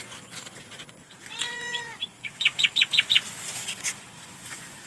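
An animal calls once, a drawn-out pitched call of about half a second, roughly one and a half seconds in. A quick run of six or seven short, high chirps follows.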